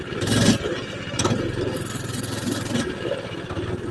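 Mini bike's small engine running under load as it climbs out of an overgrown spot, with weeds and brush rubbing and scraping against the bike. It gets louder for a moment about half a second in.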